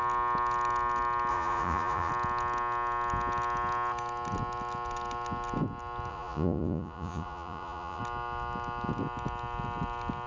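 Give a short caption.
Eureka Pet Pal vacuum cleaner switched on, starting abruptly and running with a loud, steady buzzing tone.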